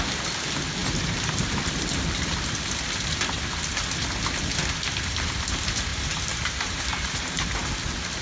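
Steady rain falling during a thunderstorm, with many separate drops tapping close by and a low uneven rumble underneath.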